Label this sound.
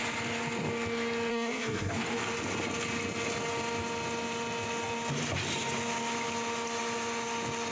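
concrete pump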